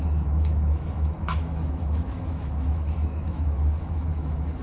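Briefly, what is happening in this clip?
Cloth held in tongs rubbing oil over the outside of a hot Lodge cast iron mini wok to season it: scratchy wiping strokes over a steady low hum.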